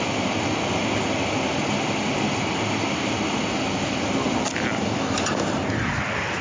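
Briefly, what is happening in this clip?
Steady low rumble of outdoor urban background noise.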